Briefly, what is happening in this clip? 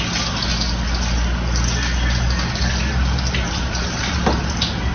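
Kitchen tap running into the sink while a bell pepper and a tomato are rinsed under the stream, with a couple of light knocks.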